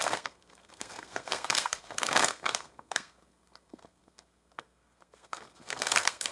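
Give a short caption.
Plastic potato-chip bags crinkling as they are handled, in bursts with short pauses.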